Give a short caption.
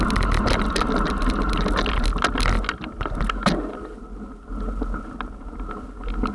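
Mountain bike rolling fast down a rough dirt trail, heard from a camera mounted on the bike: wind rush, tyre rumble and rattling knocks over bumps.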